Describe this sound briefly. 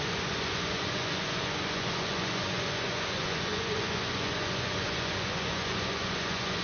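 A steady rushing hiss of background noise, even throughout, with faint wavering tones beneath it.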